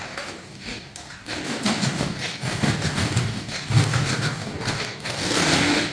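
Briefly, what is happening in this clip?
Scraping and knocking of tile-setting work.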